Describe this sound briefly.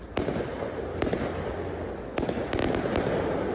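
Aerial fireworks exploding.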